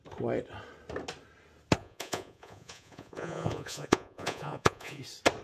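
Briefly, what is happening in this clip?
Plastic front cover of a Mitsubishi ductless mini-split indoor unit being worked back onto the unit by hand: a run of sharp clicks, knocks and taps of hard plastic on plastic as it is pushed and snapped into place, with the cover being stubborn to seat.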